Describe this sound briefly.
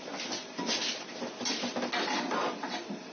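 Kitchen clatter of a frying pan and metal utensils: a string of separate knocks and clanks.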